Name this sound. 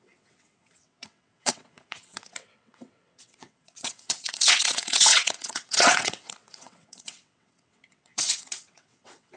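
card pack wrapper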